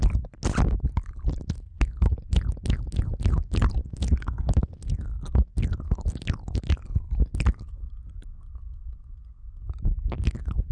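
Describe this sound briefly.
Wet mouth sounds made right on a Tascam DR-40X recorder's X/Y microphone capsules: lips and tongue licking and nibbling at the mics in a fast, dense run of wet clicks, smacks and pops.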